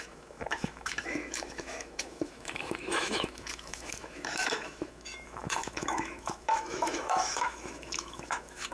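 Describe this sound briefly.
Chewing, and a metal spoon clinking and scraping against a stainless steel bowl.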